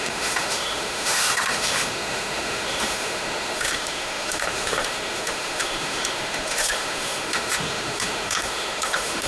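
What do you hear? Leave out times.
Camp gear being unpacked by hand: irregular rustles of bags and fabric with sharp clicks and clacks as a small folding aluminium table is taken out and set up, over a steady background hiss.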